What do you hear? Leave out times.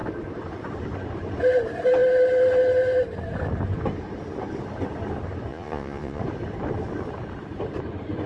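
Volk's Electric Railway car running along its narrow-gauge track, wheels rattling on the rails.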